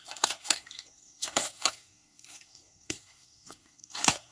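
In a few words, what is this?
hand planter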